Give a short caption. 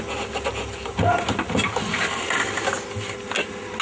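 Screwdriver working screws into the bottom of a projector case: scattered clicks, taps and scrapes of metal.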